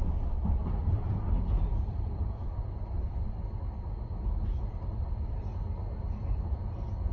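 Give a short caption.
Tram running along its line with a steady low rumble.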